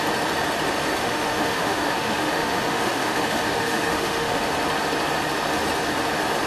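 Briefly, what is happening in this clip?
8mm film projector running: the steady mechanical whir of its motor, fan and film transport, with a constant whine.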